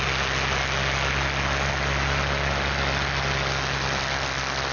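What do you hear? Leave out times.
Aircraft engine running steadily: a low, even drone with a hiss on top.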